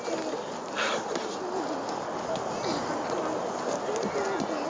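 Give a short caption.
Indistinct voices of children and onlookers calling out over a steady hiss, with a few short sharp taps.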